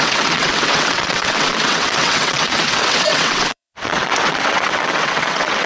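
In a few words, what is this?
rain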